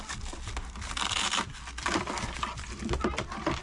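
Plastic packaging crinkling and rustling as a headset microphone and its cable are pulled out of a hard carrying case, with a denser burst of crinkling about a second in.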